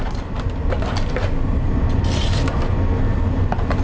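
A steady low hum of shop equipment, with a few light clicks of metal tongs as fried food is placed into a cardboard takeaway box.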